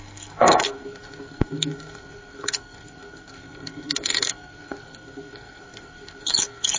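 Puff pastry being worked on a floured worktop: short knocks and scuffs of a rolling pin on the counter and dough, and pats of the dough being folded by hand. The loudest knock comes about half a second in, with a quick cluster of scuffs near the end as the pin rolls over the dough.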